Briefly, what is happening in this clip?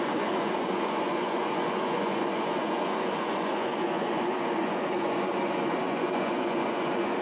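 Steady hum and rush of workshop machinery, with a faint held low tone and a few light knocks spaced through it.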